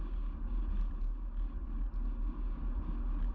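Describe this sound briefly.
Steady wind rush and road rumble on a bicycle-mounted camera's microphone while a road bike rides along at speed, with a few faint ticks.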